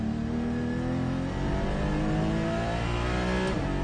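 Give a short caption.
Porsche Cayman GT4's 3.8-litre flat-six engine braking down for a slow corner.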